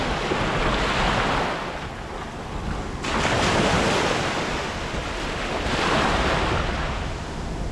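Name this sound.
ocean waves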